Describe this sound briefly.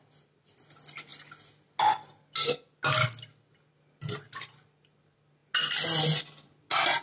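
Kitchen utensils and pots clattering and clinking as they are handled, in a run of separate knocks with a few longer scrapes, over a faint steady low hum.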